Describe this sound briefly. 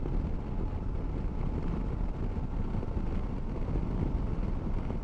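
Steady wind noise buffeting the microphone of a Royal Enfield Super Meteor 650 cruising at about 100 km/h. The rumble of its 648 cc parallel-twin engine and the tyres on the road sit underneath.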